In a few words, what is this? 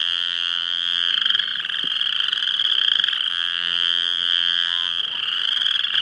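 frog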